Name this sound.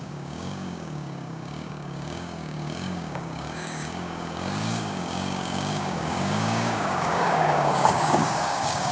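ATV engine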